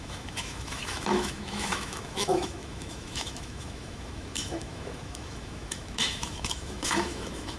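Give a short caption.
Thin gold scalloped dessert plates being handled and taken from their plastic-wrapped stack: scattered light clicks and clacks of the plates against each other, with plastic crinkling in between.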